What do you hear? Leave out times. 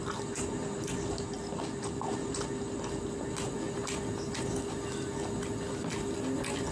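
Close-up chewing of crispy fried chicken pakora.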